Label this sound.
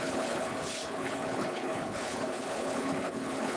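tractor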